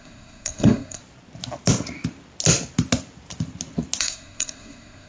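Irregular clicks and taps from hands turning a plastic-wrapped LOL Surprise Pets ball, with a heavier thump a little over half a second in.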